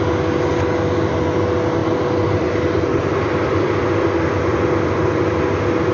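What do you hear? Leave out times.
Steady mechanical hum with a constant droning tone over a noisy rush, unchanging throughout.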